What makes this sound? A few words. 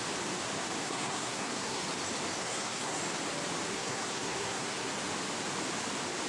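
running water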